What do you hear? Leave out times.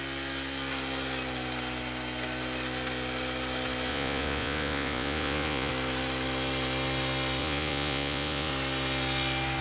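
Motorized hoe running steadily, its pitch wavering slightly, while its rotating head churns through soil around the plants.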